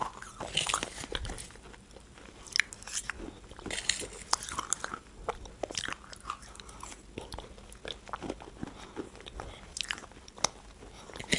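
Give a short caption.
Close-miked eating sounds of ice cream dessert: wet chewing, lip smacks and small clicks from the mouth, with a fork scraping and tapping on the steel plate.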